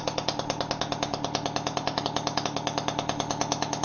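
Two-stroke bike engine idling steadily with an even pulsing beat. It is being left to run to burn the old, oil-rich 25:1 premix out of the engine and exhaust.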